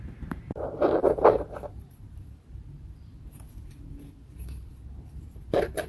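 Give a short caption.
Wooden puzzle model pieces being handled and fitted together.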